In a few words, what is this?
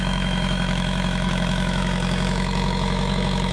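UTV engine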